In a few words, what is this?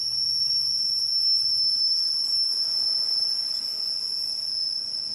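freight train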